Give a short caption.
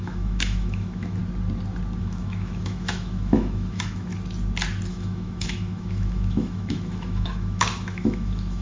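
Wet squelching, sticky smacks and drips of hands rubbing a marinade into raw fish fillets on a plate. The sounds come irregularly over a steady low hum.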